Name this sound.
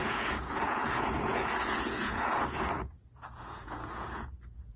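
kinetic sand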